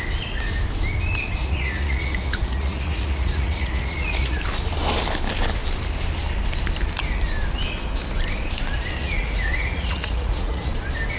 Mariborski otok, river Drava, tiny sand bay under old trees - high waters, almost still